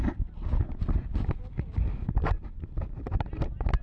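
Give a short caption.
Handling noise on a camcorder's built-in microphone: dense, irregular knocks and rumbles as the camera is touched and moved.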